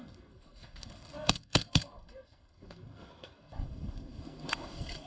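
Three quick airsoft pistol shots, sharp cracks about a quarter second apart, about one and a half seconds in.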